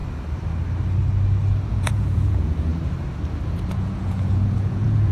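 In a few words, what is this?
car engine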